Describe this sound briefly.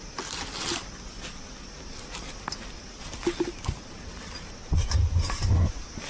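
A steady, high insect drone, with scattered clicks and knocks and a few low thumps.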